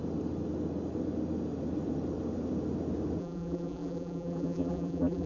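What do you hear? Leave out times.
Steady, loud drone of an Antonov An-24's two turboprop engines and propellers, heard inside the passenger cabin on the approach to landing.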